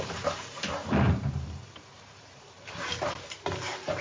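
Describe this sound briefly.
A wooden spatula stirring and scraping fried onions and spices in a granite-coated pot, with sizzling oil.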